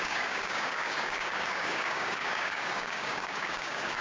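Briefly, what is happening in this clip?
A large audience applauding.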